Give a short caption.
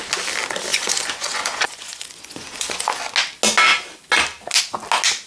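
Plastic meat packaging crinkling and tearing as pork chops are unwrapped, with clusters of crackles and small clicks as the chops are handled and laid in a stainless steel tray.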